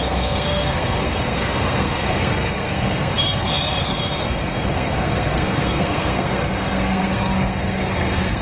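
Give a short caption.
Diesel engines of a line of tractors driving slowly past, a steady engine rumble.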